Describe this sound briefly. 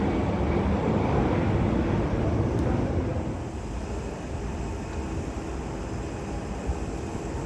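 Airliner jet engines.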